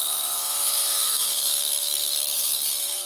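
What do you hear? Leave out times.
High-speed milling spindle on a benchtop lathe driving a drill into a metal workpiece: a steady pitched hum of the cut with a high hiss, the spindle's high whine fading as it opens.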